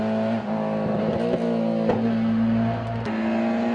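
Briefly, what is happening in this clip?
Rally car engine running hard at high revs, holding a steady pitch.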